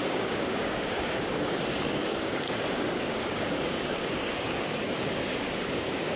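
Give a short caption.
Steady rush of river water running over rocks in shallow rapids.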